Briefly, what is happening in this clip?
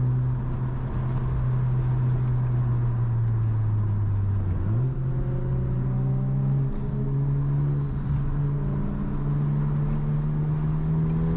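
A Honda Civic Type R's turbocharged four-cylinder engine, heard from inside the cabin while driving.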